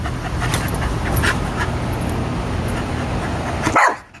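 A dog barking: two short, loud barks about half a second apart near the end, after a few seconds of steady low background noise.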